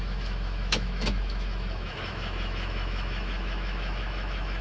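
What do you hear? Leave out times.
Ford 6.0L Power Stroke V8 turbo diesel idling steadily at about 675 rpm during an injector balance test.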